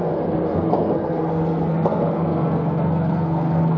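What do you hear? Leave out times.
A steady engine drone with a constant low hum over a rumbling background.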